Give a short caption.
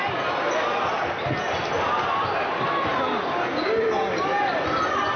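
Basketball game in a large gym: many spectators' voices shouting and calling over one another, with a basketball being dribbled on the hardwood court.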